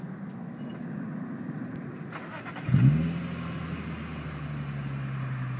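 BMW E46 M3's S54 straight-six starting through Supersprint race headers and an Eisenmann sport muffler: a brief crank, then it catches about two and a half seconds in with a loud flare and settles into a steady idle whose pitch sinks slightly.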